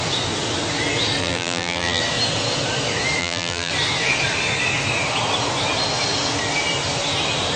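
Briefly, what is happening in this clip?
Nature ambience: scattered short bird calls and chirps over a steady background hiss.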